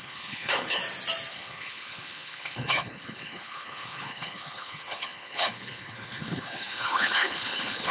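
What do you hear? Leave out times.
Electric arc welding on a steel-tube bus body frame: a steady sizzling hiss.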